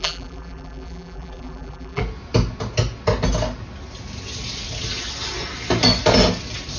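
Dishes and utensils clinking in a stainless-steel kitchen sink, then the tap running for a few seconds from about four seconds in, with the loudest clatter of dishes under the running water near the end.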